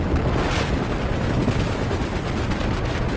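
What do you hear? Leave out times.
Road noise of a moving vehicle, a steady low rumble, with wind buffeting the microphone.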